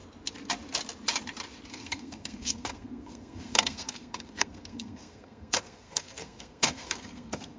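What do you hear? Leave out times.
Camping gear being handled and unpacked by hand: a run of irregular light clicks and clatters of small hard items knocking together, with bag rustling.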